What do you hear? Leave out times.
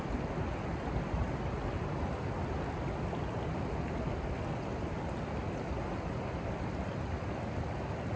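Steady rush of a rocky mountain river flowing over stones and through riffles.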